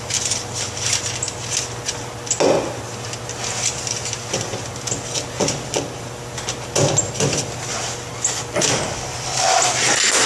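Hands working a plastic EVAP vent solenoid and its rubber heater hose into place on a truck's frame: a string of light clicks, knocks and rubbing, with the sharpest clicks about two and a half and six and a half seconds in.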